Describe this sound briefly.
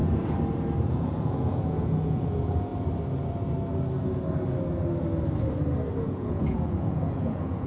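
City bus heard from inside, running along the road.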